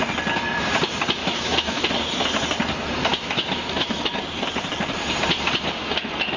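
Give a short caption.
A High Speed Train with Class 43 diesel power cars pulling out.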